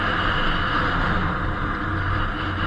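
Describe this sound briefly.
Wind rushing over the camera microphone and tyre noise while riding an Inmotion V8 electric unicycle at street speed, with a faint steady high whine.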